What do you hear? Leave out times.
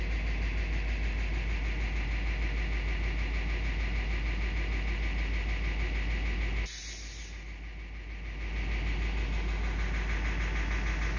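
Caltrain F40PH diesel locomotive standing at the platform with its engine idling: a loud, steady, deep rumble.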